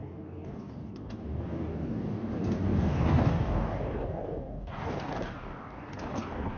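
Street traffic: a vehicle passes, its sound swelling to a peak about three seconds in and fading, over a steady low rumble.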